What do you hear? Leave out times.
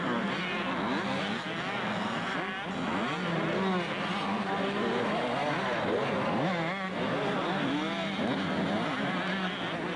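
Several motocross motorcycle engines revving up and down as the bikes climb and jump the dirt track, their pitch rising and falling over and over.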